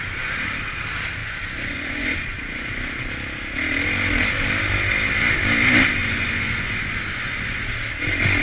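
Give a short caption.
Honda CRF450 motocross bike's single-cylinder four-stroke engine being ridden hard, revving up and falling back again and again through the gears and corners.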